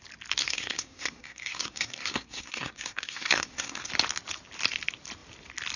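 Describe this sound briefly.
Clear slime packed with chunky faceted plastic gems being squeezed and kneaded by hand.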